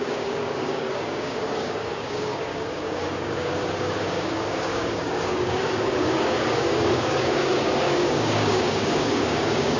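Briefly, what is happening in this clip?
A field of dirt-track modified street stock cars racing around the oval, several engines running hard together with their pitch wavering up and down as the cars pass.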